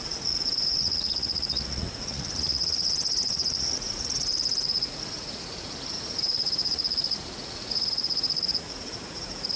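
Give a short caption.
Wildlife calls in open country.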